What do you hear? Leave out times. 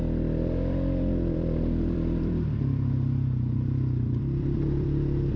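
Polaris Sportsman 570 ATV's single-cylinder engine running while under way, its pitch rising and falling again and again as the throttle is opened and eased off.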